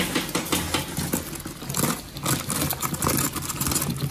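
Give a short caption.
Many rats scrambling and scratching over each other, a dense irregular patter of claws on wire mesh and glass.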